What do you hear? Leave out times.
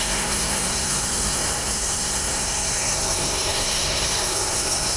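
Handheld 2 kW fiber laser welding gun running in continuous mode on steel plate: a loud, steady, high hiss with the compressed-air shielding gas blowing through the nozzle.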